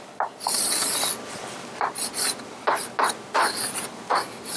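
Chalk writing on a chalkboard: a series of faint, short chalk strokes, taps and scrapes at uneven intervals, with a brief scratchy hiss about a second in.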